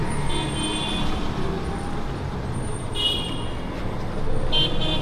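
Steady road traffic noise from a busy street, with three short high-pitched tones: one about half a second in, one about three seconds in and one near the end.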